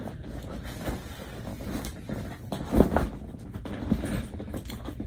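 Rustling and soft knocks of items being pushed and arranged inside a vegan leather tote bag by hand, with a louder bump about two and a half seconds in.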